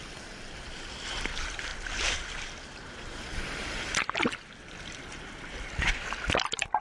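Sea water sloshing and splashing around an action camera held down in the surf, with a few sharp splashes as water slaps the camera, the strongest about halfway through and again about two-thirds of the way in.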